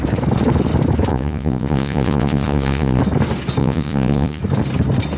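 4x4 vehicle's engine running steadily, heard from inside the cab, with constant rattling and knocking as it jolts over a rough dirt track.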